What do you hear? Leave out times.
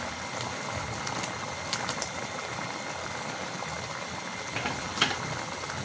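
Spinach and red lentil dal simmering in a pan, a steady bubbling, with a few light clicks of a spatula against the pan.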